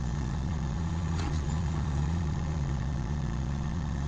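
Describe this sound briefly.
Massey Ferguson GC1710 sub-compact tractor's three-cylinder diesel engine running steadily while its backhoe digs around a tree stump, with a few short knocks scattered through.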